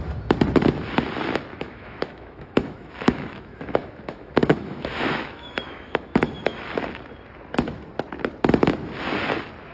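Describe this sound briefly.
Aerial fireworks display: a continuous run of sharp bangs from bursting shells.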